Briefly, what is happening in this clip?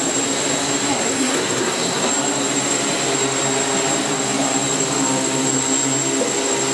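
Hexacopter's six electric rotors running steadily while hovering: an even buzz of several blended pitches with a high, thin whine above it.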